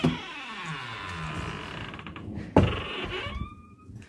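Door lever latch clicking, then a long creak as a wooden bedroom door swings open. A thump comes near three seconds in, followed by a shorter, higher creak.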